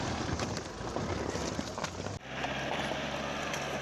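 Toyota Land Cruiser Prado 4x4 crawling over loose rocks: a low, steady engine note with the tyres crunching and stones clicking under them. The sound changes abruptly a little over halfway through.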